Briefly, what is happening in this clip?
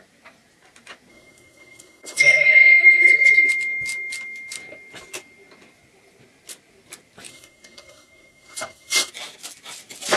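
Scattered clicks and taps of hard objects.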